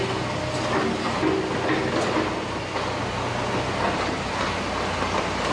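Liebherr crawler excavator's diesel engine running steadily while its grapple lifts a length of steel tram rail, with repeated metal clanks and short squeals of steel scraping on steel.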